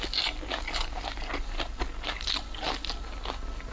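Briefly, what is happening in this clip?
Close-miked chewing and crunching of food in a person's mouth, an irregular run of clicks and crunches.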